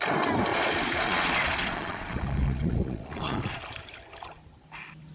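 A person plunging feet-first into a lake off a dock: a sudden loud splash, then water churning and sloshing that fades over a few seconds, with a couple of smaller splashes as he surfaces and swims.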